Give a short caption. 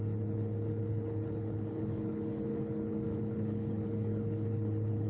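Turboprop airliner's engine and propeller drone heard from inside the cabin on approach: a loud, steady low hum made of several held tones over a constant rush of air.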